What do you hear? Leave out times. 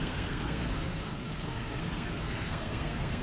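Steady indoor airport-terminal ambience: an even hiss over a low hum, with a faint thin high whine running through it.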